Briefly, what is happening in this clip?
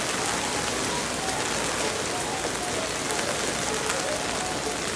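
Steady rain falling.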